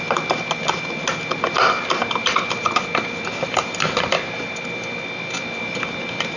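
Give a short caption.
Metal drill parts and a screwdriver being handled during reassembly of an electric drill's gear housing: scattered light clicks, taps and clinks of metal on metal and on the workbench.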